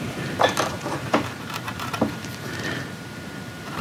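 A small hand chisel cutting into the wood of a rifle stock at the trigger-guard inlet: a few faint, sharp clicks and light scrapes, spaced irregularly through the first half.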